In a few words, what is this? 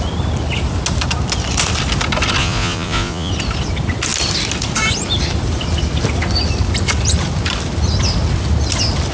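loppers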